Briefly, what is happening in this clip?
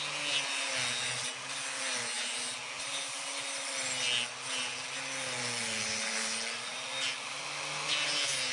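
Makita angle grinder carving the dead wood of a Chinese elm: the motor's whine sags in pitch each time the disc bites into the wood and climbs back as it eases off, again and again, over the rasp of wood being ground away.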